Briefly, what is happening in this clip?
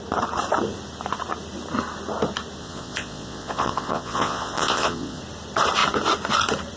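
Hands kneading and stretching sticky slime.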